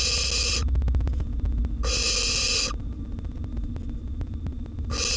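Barn owl nestlings giving three breathy hissing calls, each about a second long and a couple of seconds apart, the last starting near the end. These are the hissing 'snore' food-begging calls of young barn owls.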